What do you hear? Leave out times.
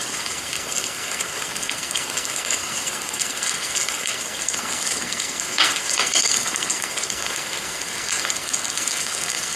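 Curry sizzling in a miniature stainless-steel frying pan, stirred with a metal spoon that clinks sharply against the steel a few times.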